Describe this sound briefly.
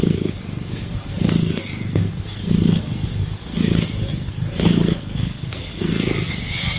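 Domestic cat purring while kneading and suckling a fleece blanket.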